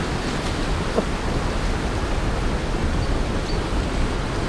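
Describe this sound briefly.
Steady rushing of a fast, rocky river running in white water.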